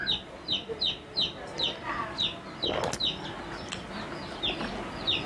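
A bird chirping over and over: short, high notes that slide downward, about three a second. A brief louder noise comes about two and a half seconds in.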